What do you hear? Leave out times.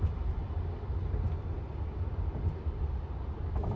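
Steady low rumble of a car driving at freeway speed, heard from inside the cabin: road and tyre noise with engine drone.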